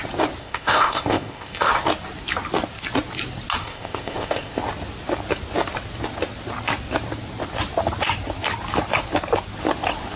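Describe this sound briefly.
A person chewing and biting a mouthful of stir-fried chicken organs and rice close to a clip-on microphone: many quick wet clicks and smacks with a few crunches.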